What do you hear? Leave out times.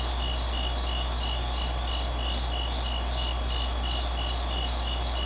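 Crickets chirping faintly.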